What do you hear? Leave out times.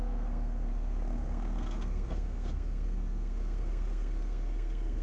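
Mercedes G350 engine running at low revs as the SUV crawls along a gravel off-road track.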